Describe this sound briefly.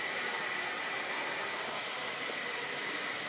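Steady, even hiss and hum of a large, nearly empty station hall, with faint high steady tones and no distinct events.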